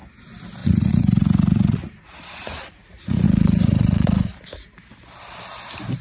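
Mother bulldog making a low, rattling, purr-like rumble twice, each about a second long, with quieter breaths between. It is a protective rumble over her newborn puppies.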